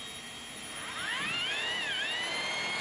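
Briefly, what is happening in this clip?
Handheld electric polisher with a round pad running with a high, steady whine as it buffs glass.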